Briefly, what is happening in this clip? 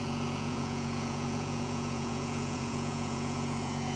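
A 1991 Dodge W250's intercooled Cummins 5.9-litre inline-six turbo diesel idling steadily through a 5-inch exhaust stack.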